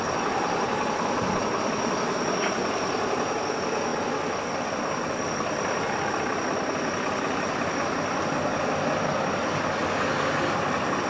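Steady city street noise of motor traffic, with a thin, steady high-pitched tone running through it.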